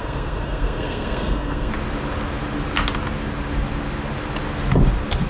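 Light clicks and taps of hands handling the plastic caps and housing of a Stihl 015L chainsaw being taken apart, with one heavier thump about four and a half seconds in.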